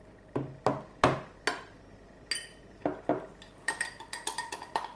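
Cutlery and crockery clinking at a table: a few separate knocks, then a quick run of clinks with a short metallic ring from about four seconds in, like knives and forks on ceramic plates.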